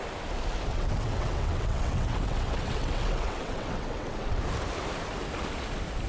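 Surf breaking and washing against the boulders of a rock jetty, with wind buffeting the microphone as a steady low rumble.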